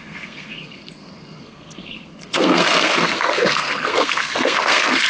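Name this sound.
water splash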